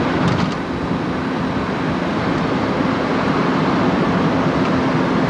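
Steady road and wind noise heard inside a car cruising on an expressway, with a low steady hum and a couple of faint clicks.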